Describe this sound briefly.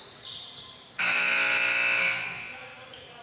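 Basketball game in a gym hall: a ball bouncing on the hardwood court, brief sneaker squeaks and players' voices.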